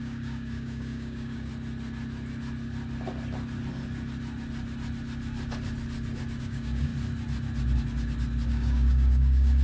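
Cloth rubbing over the textured painted metal body of a wood stove in a steady run of quick wiping strokes. A low rumble swells over the last few seconds.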